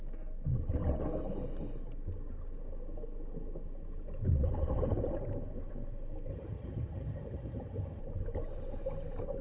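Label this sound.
underwater bubbles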